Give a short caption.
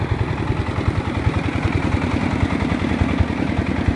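Stationary single-cylinder diesel engine running steadily at a fast even beat, driving a rice threshing machine.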